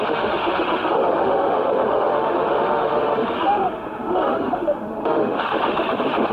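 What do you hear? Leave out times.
Rapid, continuous automatic gunfire, machine-gun fire.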